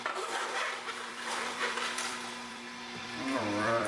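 Omega NC900HD slow masticating juicer running with a steady low motor hum while its auger crushes celery and greens, with irregular crunching and crackling.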